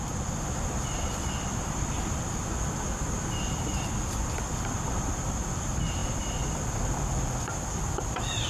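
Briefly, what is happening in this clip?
Steady high-pitched drone of insects over low background noise.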